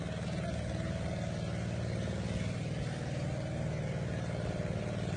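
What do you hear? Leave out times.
Engine running steadily at an even pitch, a low hum that never changes speed, heard while moving through floodwater.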